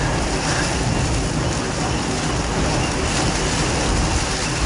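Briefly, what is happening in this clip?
Wind buffeting the phone's microphone: a steady low rumbling noise.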